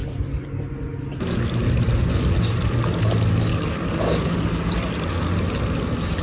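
Liquid pouring steadily for about five seconds, starting about a second in and stopping abruptly.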